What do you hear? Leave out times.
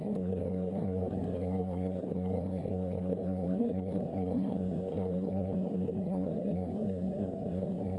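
Boat engine running steadily under way, a loud, even, low drone.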